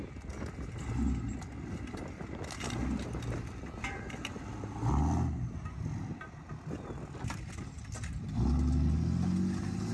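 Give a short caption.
Lifted pickup trucks driving over a collapsed metal canopy tent frame to flatten it, their engines revving in several bursts, with sharp crunches and rattles of the bent tubing in between.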